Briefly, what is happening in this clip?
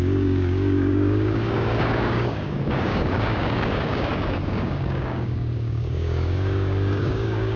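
Kawasaki KLX140 pit bike's small four-stroke single-cylinder engine riding a dirt track, its pitch rising and falling over and over as the throttle is opened and closed.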